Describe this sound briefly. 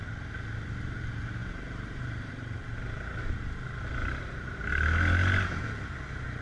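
ATV engine running steadily at trail speed, with several short knocks and clatter as the quad rides over bumps and roots.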